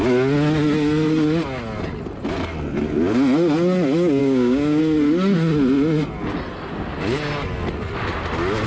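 Yamaha YZ250 single-cylinder two-stroke dirt bike engine under hard throttle, heard from the rider's helmet. There are three long bursts of revving, the pitch climbing and wavering, and the engine drops off briefly between them as the throttle is rolled off.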